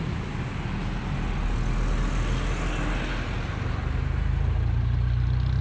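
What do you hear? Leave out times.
Busy street traffic: motor scooters and cars passing.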